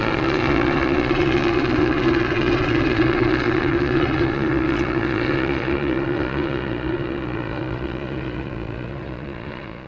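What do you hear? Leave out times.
A helicopter flying past.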